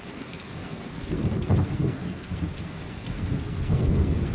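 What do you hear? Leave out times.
Steady rain with low rolls of thunder.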